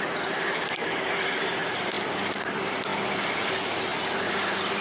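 Steady outdoor background noise with a faint low hum, broken by several short sharp clicks between about one and three seconds in.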